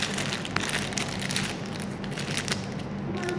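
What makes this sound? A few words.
plastic bag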